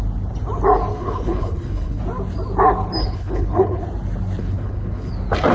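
Short animal calls come in small groups of two or three, over a steady low hum. About five and a half seconds in there is a brief, loud rushing noise.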